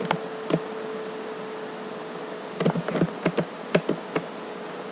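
Computer mouse and keyboard clicks: a few in the first second, then a quick run of about eight in the middle. A faint, steady hum runs underneath.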